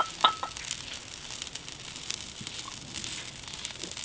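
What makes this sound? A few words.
charcoal grill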